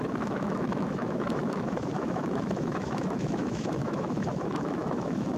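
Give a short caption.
Steady, loud wind rushing over the camera's built-in microphone, an even roar that hardly changes in level.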